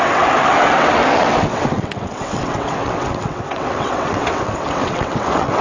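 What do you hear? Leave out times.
Wind rushing over the microphone and bicycle tyres rolling on asphalt while riding along, a steady rushing noise that swells and dips.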